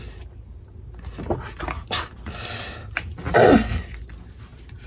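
A paperback picture book being opened and its pages handled: a few soft knocks and a short paper rustle, then one short loud burst about three and a half seconds in.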